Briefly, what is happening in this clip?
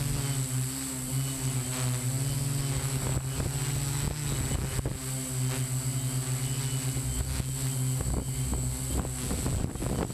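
A model hexacopter's six electric motors and propellers, heard up close from the aircraft itself, running with a steady hum and whine while it hovers and drifts.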